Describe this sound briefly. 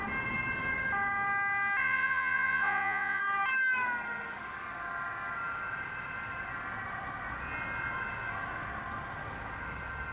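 Road traffic passing, a swelling rush of tyres and engines with no clear siren.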